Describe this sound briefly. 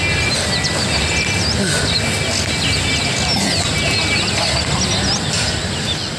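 Many small birds chirping over a low, steady background rumble.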